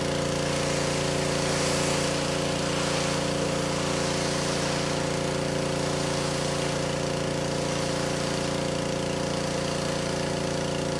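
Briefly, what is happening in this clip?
Pressure washer running steadily, its motor's even drone under the hiss of the spray.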